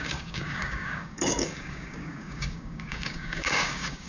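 Paper money and a card being handled on a tabletop: soft rustles and small taps, with a brief rustle about one and a half seconds in and a louder, crisp paper crackle near the end.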